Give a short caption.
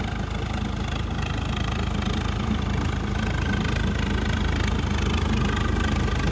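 Swaraj 855 tractor's three-cylinder diesel engine running steadily under load while its rear PTO-driven implement whirs and throws wet muck.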